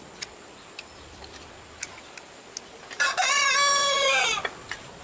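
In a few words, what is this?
rooster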